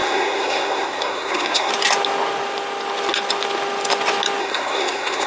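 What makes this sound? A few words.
fabric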